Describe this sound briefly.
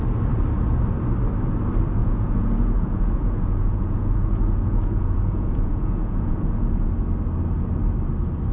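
Road and engine noise inside the cabin of a 2016 Honda Civic driving at speed: a steady low rumble of tyres and engine.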